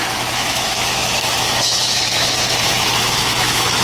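Egg whites and yolk frying in butter in a hot pan: a steady sizzle that grows louder and brighter about halfway through.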